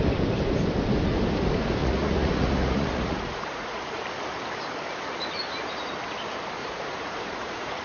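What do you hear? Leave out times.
Steady rushing, hissing noise.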